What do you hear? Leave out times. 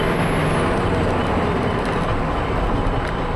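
Steady road and engine noise of a car driving on a highway, heard from inside the cabin through a dash cam's microphone: a low rumble with tyre hiss.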